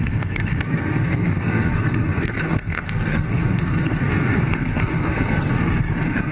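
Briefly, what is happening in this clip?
Steady ride noise from a handlebar-mounted camera on a road bike: wind buffeting the microphone and tyres on rough pavement, with frequent small clicks and rattles. Car traffic runs alongside.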